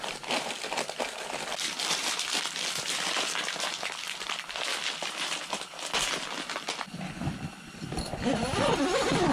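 Steady crinkly rustling, with one sharp knock about five and a half seconds in.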